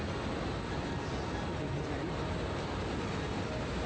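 Large waterfall close by: a loud, steady rush of falling water with no rhythm or break.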